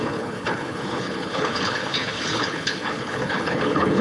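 High-reach demolition excavator's hydraulic crusher breaking up a concrete tower: a continuous clatter and crunch of concrete and falling debris, with scattered sharp knocks.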